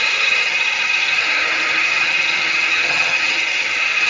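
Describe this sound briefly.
Electric hand mixer beating egg whites with sugar: after a couple of short knocks.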